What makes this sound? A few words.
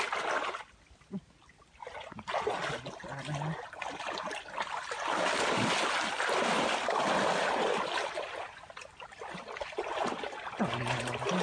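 water splashing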